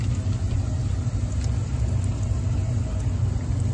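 Coated fish pieces deep-frying in hot oil, with faint scattered crackles over a steady low rumble.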